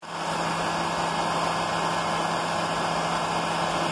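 Steady hum and rushing noise from an R68-series subway train standing at the platform, with a constant low tone running under it.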